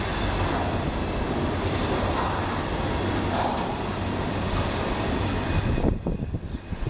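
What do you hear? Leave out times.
CSX double-stack container freight train rolling past: steady rolling noise of steel wheels on rail, with an occasional sharp knock from the cars.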